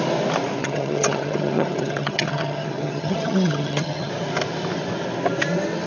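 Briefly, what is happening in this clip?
Proxxon mini lathe motor running steadily, with scattered sharp clicks.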